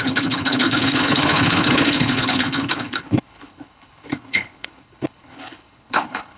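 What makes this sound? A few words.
sewing machine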